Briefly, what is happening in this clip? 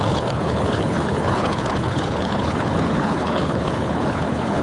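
A vehicle on the move.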